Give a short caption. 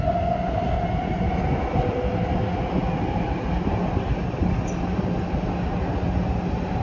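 Inside a Taipei Metro C341 train car.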